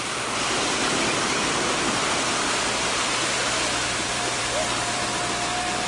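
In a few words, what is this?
sea waves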